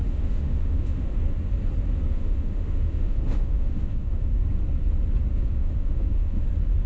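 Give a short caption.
Car driving on an unpaved road, heard from inside the cabin: a steady low rumble of road and vehicle noise.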